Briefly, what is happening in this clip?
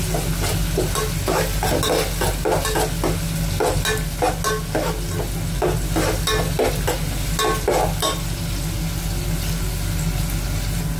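Chopped onions sizzling in hot oil in an aluminium pot, with a steel spoon scraping and clinking against the pot as they are stirred.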